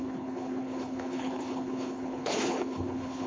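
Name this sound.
kitchen jars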